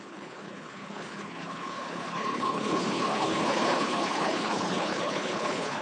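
A motor vehicle's engine passing by, growing louder to a peak about three and a half seconds in and then fading.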